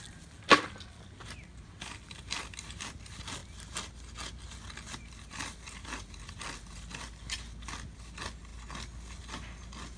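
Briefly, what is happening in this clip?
A cat chewing grass.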